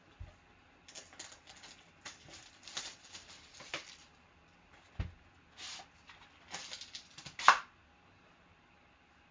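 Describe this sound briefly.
Hands handling a trading-card box and a foil card pack: scattered sharp taps and clicks of cardboard on a tabletop.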